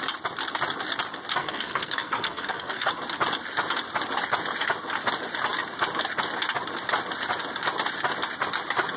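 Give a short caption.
Old black desi Ruston-type single-cylinder diesel engine running steadily, driving a chakki flour mill through flat belts and a pulley line shaft: a dense, rapid clatter of engine, slapping belts and grinding stones.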